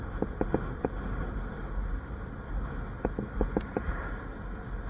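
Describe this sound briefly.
Motorcycle cruising at about 30 mph: steady engine and wind rumble, with a few short sharp clicks and knocks scattered through it.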